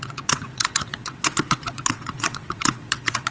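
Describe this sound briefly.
Typing on a computer keyboard in quick bursts of key clicks.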